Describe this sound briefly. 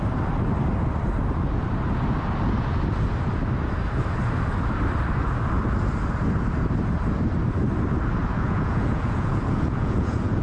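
Car driving at road speed: steady low road and wind noise.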